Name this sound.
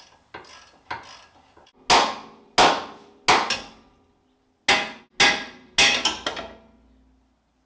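impact wrench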